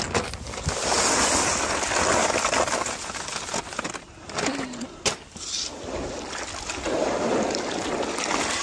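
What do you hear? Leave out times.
Wet concrete mix sloshing and splashing in a plastic tub as bare hands knead it.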